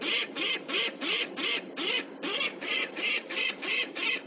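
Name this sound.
peregrine falcon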